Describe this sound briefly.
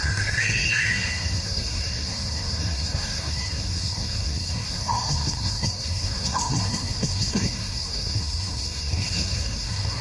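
Forest ambience: a steady high insect drone with birds calling over it. Short single call notes come now and then, and a few times a bird gives a quick phrase of notes stepping down in pitch.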